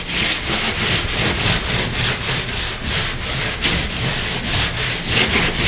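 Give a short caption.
Paper towel scrubbing back and forth over a wet, freshly sprayed acrylic-ink glaze on a painting on paper, a steady run of quick rubbing strokes, lifting the glaze off to show the layers beneath.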